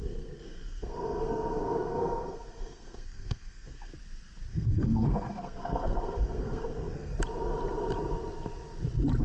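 Underwater gurgling and bubbling from scuba divers on rebreathers, with a short humming drone about a second in and louder bursts of bubbles about four and a half seconds in and at the end.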